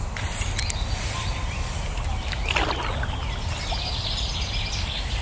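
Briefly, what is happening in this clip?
Oars of a wooden rowboat dipping and pulling through the water.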